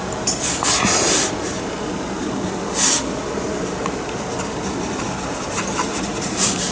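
Paintbrush bristles stroking and dabbing acrylic paint on canvas: a few short, faint strokes, the clearest about a half and two and a half seconds in.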